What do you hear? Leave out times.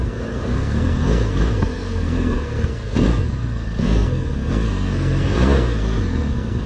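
BMW R1200GSA boxer-twin engine running off-road, its pitch rising and falling with the throttle, with scattered knocks and clatter.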